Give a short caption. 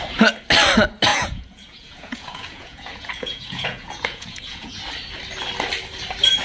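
A pack of dogs eats dry kibble off a tiled floor, making a steady patter of crunches and small clicks.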